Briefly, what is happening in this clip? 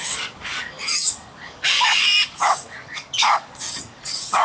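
Parrots calling: many short, sharp squawks in quick succession, broken by a few longer harsh screeches.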